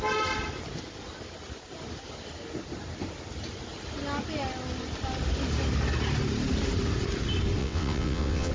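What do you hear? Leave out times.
Inside a moving car.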